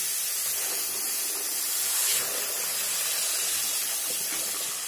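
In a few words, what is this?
water tap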